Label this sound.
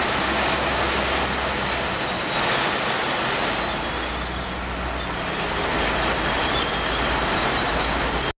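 train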